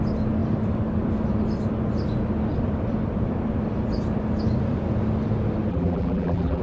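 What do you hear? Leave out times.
A machine running steadily: an even hiss over a constant low hum, with a few faint high chirps.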